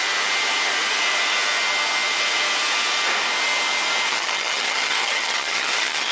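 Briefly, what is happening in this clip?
Industrial wide-belt panel sanding machine running with a loud, steady rushing noise and a faint whine on top.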